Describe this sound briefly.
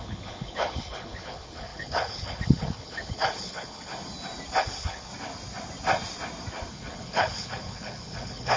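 Gn15 model train running on its track loops.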